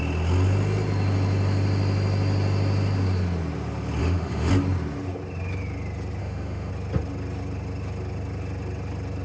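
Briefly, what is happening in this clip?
Toyota 4Runner exhaust with a stainless system, heard at the tailpipe.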